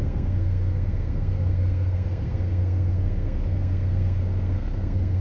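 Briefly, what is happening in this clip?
Ship's engine running, a steady low drone with no change in speed.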